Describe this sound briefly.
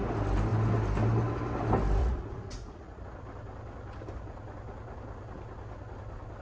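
A hook-lift lorry's diesel engine runs at raised speed to drive the hydraulic arm pulling the loaded fruit bin onto the truck, with a steady whine and a few sharp metal clanks.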